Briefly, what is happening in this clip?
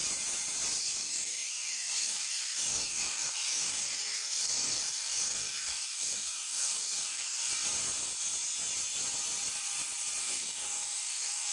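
Handheld circular saw running and cutting a long diagonal through a sheet of plywood, a steady high-pitched whine.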